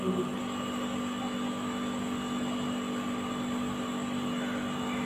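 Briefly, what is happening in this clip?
Steady electrical hum made of several fixed tones, unchanging throughout.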